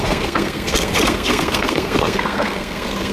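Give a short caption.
Trek Fuel EX 5 full-suspension mountain bike ridden along a dirt trail: tyres rolling over dirt and rock under a steady low rumble, with the bike rattling and knocking irregularly over bumps.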